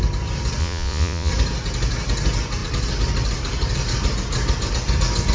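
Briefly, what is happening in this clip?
Cobra roadster's V8 engine running after a cold start.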